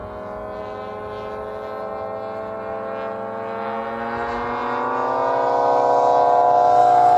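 Engines of three giant-scale radio-controlled model airplanes flying together, a steady layered engine tone. It grows steadily louder and rises slightly in pitch from about halfway through as the planes come closer.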